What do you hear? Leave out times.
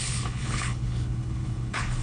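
Paper rustling and sliding as large prints are drawn out of a paper portfolio envelope.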